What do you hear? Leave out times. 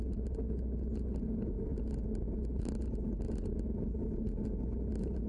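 Evolve Carbon electric skateboard rolling along a paved path: a steady low rumble of the wheels and drive, picked up by a camera mounted on the deck, with a faint steady hum above it.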